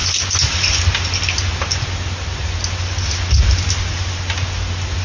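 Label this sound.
wire connectors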